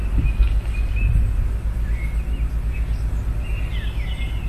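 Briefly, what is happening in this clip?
Small birds calling in short chirps and quick sliding notes.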